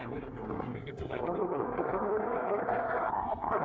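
Loud, uneven wind noise buffeting a phone microphone in the open air.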